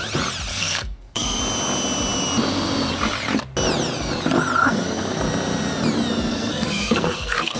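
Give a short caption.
Cordless 20V DeWalt drill running a 15/64-inch bit through aluminum corner armor and into the Jeep's body sheet metal, drilling a row of holes. The motor's whine rises and falls in pitch with trigger pressure.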